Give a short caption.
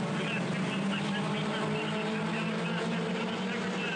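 A pack of mini stock race cars' four-cylinder engines running hard on a dirt oval, the combined engine note rising and falling in pitch as the cars run down the straights and back off for the turns.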